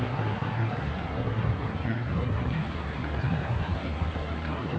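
Car engine idling steadily with a low, even rumble, its upper radiator hose disconnected so the running engine pushes the flushing water out of the engine block.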